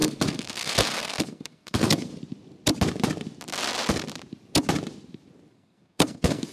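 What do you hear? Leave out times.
Excalibur Platinum 5-inch canister shells bursting overhead one after another, chain-fused in sequence, with loud sharp booms that echo away.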